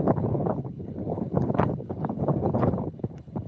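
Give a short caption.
Wind buffeting the microphone: a rough, uneven rumble that swells and drops in gusts, with scattered thumps.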